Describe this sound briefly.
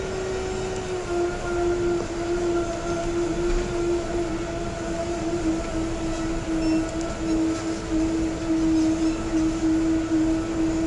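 A machine hum, like an electric motor.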